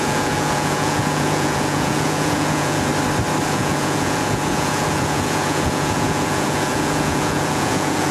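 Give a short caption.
Tow boat's engine running steadily at towing speed, a constant drone over the rush of wake and wind.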